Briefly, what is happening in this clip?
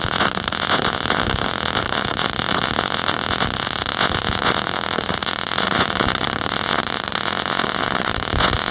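MIG welding arc from a YesWelder MIG-250 Pro running on 3/8-inch scrap plate at 22 volts and 7.3 meters per minute wire feed, with a steady crackle.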